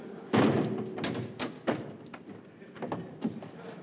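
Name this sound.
door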